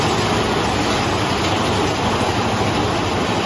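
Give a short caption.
Mine-train roller coaster cars running along their track, heard from on board: a steady, even running noise with a low hum underneath and no breaks.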